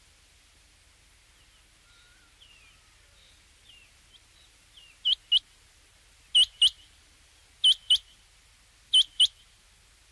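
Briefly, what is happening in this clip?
Rain quail calling.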